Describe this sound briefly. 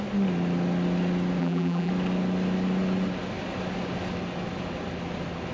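E36 BMW M3 straight-six heard from inside the cabin, pulling up through the gears of its manual gearbox: the engine note climbs, drops sharply at each of several upshifts, and holds a long steady pull.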